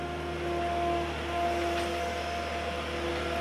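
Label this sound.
skid steer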